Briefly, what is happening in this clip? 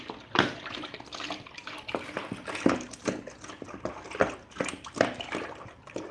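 Lemon juice pouring from an upturned plastic bottle into a bucket of juice, splashing in irregular glugs as air bubbles up into the bottle.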